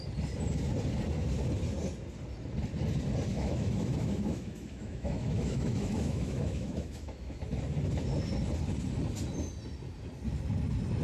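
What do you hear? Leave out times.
Electric multiple-unit local train running past along the platform close by.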